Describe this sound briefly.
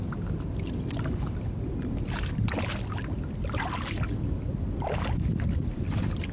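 Shallow muddy water splashing and sloshing irregularly as hands feel through it and a wet cast net is lifted and gathered, with water dripping off the net. A steady low rumble runs underneath.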